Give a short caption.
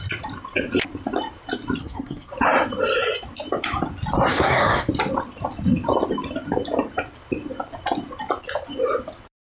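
Close-miked eating sounds: a person chewing a mouthful of rice with wet lip-smacking and clicky mouth noises.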